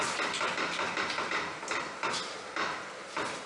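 A spatula stirring thick bolognese sauce in a stainless steel pan, scraping and knocking against the pan's sides and base in quick strokes: several a second at first, then more spaced out.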